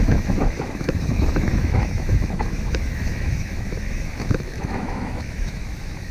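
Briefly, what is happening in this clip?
Mountain bike riding fast downhill on a dirt singletrack: a continuous rumble of tyres over dirt and dry leaves, with frequent clicks and knocks as the bike rattles over bumps, and wind buffeting the microphone.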